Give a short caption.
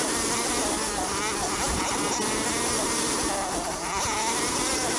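Dirt bike engine revving up and down while riding, the pitch rising and falling continuously.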